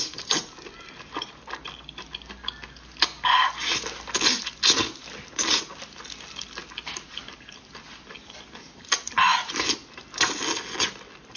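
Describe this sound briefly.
Close-miked wet chewing and lip-smacking of soy-braised pig's head skin and meat, with irregular sticky clicks and louder smacking bouts.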